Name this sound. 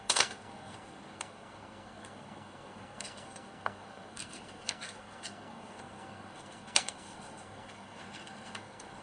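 kitchen handling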